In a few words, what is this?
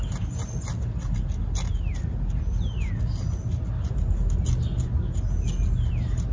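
opossum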